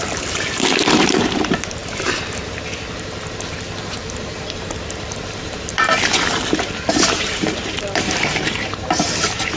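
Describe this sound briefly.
Flat wooden spatula scraping and knocking against a metal karai as kohlrabi slices are stirred and fried in masala, over a low steady sizzle.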